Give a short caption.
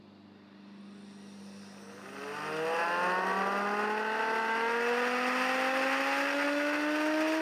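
Vacuum cleaner motor, fed through a variac, spinning a CD on its shaft.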